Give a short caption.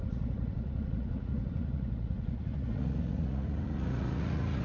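Can-Am Maverick Sport's 100 hp Rotax V-twin engine running under way, its pitch rising and falling as the throttle is worked.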